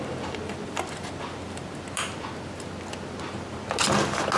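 Handling noise: a few sharp clicks of a small plastic toy, then a short burst of crackling paper and foil near the end.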